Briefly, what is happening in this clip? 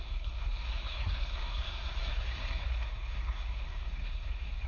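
Alfa Romeo Giulia's engine running low and steady through its quad exhaust as the car creeps along at walking pace.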